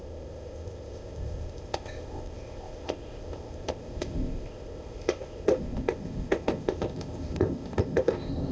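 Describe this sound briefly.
Irregular sharp clicks and taps of hands and a screwdriver working on the plastic parts of an Epson inkjet printer around its print head carriage, as the head is taken out.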